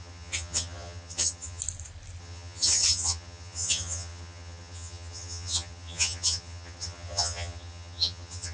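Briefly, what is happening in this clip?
Silicone dice molds being flexed and peeled away from cured resin dice: scattered sharp crackling clicks and snaps.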